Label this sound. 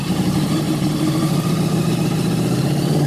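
motorcycle engine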